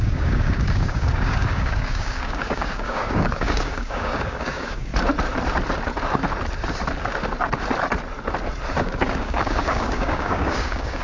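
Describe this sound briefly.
Mountain bike ridden fast downhill on a dirt and rock trail, heard from a bike- or rider-mounted camera: wind buffeting the microphone, tyres rolling and crunching over dirt and loose stones, and frequent knocks and rattles as the bike hits bumps.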